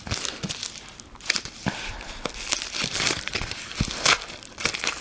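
Thin plastic film crinkling and crackling as it is handled, in irregular bursts with scattered small clicks.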